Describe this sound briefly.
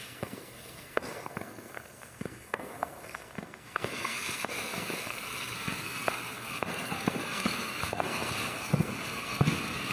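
TNT Pyro Fan fountain firework.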